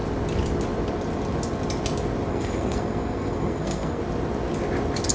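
Dried herbs crumbled and sprinkled by hand onto raw chicken skin, heard as a few faint soft ticks scattered over a steady low hum of room tone.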